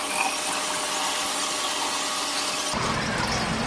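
Water streaming from a reverse-osmosis drinking-water faucet into a glass pitcher in a stainless steel sink: a steady hiss with a faint steady whine under it. About three seconds in the flow stops and only a low hum remains.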